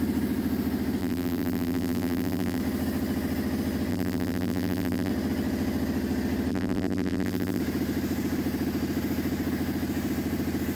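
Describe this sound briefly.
Air compressor motor running steadily, supplying air to a paint spray gun in use.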